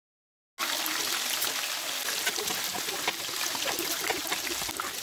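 Thick curry sauce with tempeh simmering in a pot: a steady sizzle with many small crackles and pops. It cuts in about a second in and cuts off abruptly shortly before the end.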